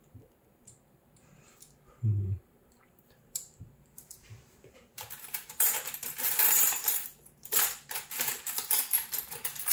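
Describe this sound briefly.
Small plastic and metal parts and tools handled on a workbench.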